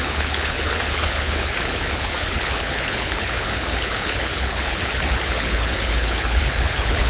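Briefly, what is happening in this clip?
Light rain falling on a river and its banks: a steady, even hiss.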